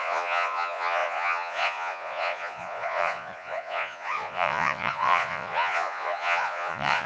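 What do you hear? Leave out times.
A large pack of harnessed sled huskies barking, yelping and howling all at once in a loud, unbroken din: the clamour of sled teams eager to run.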